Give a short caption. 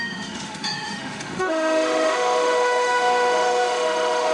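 CN diesel locomotive 5283 sounding its air horn as it crosses: three blasts.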